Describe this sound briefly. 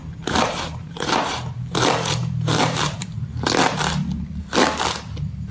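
Kitchen knife slicing a bundle of young petai Cina (lamtoro) pods on a plastic cutting board.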